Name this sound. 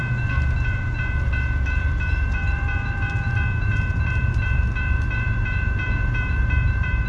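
crossing bell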